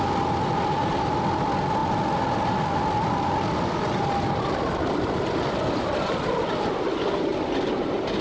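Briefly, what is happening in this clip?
Class 66 diesel locomotive heard from its cab while running, its two-stroke V12 engine and running gear making a steady rumble.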